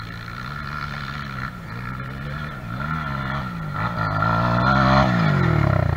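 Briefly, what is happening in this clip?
Dirt bike engine labouring up a steep grassy hill, its pitch rising and falling as the rider works the throttle. It grows louder as the bike approaches.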